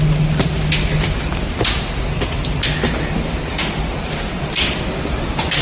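Footsteps on stone paving, sharp hard-soled steps about once a second, over a faint steady low hum.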